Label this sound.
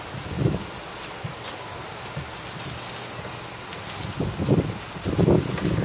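toddler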